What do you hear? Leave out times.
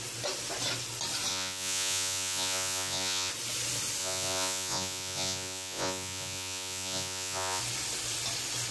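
Shrimp and vegetables sizzling in an oiled wok while being stir-fried with a metal slotted spatula, which scrapes and clacks against the pan many times at an uneven pace.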